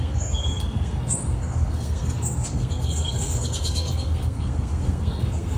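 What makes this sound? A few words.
birds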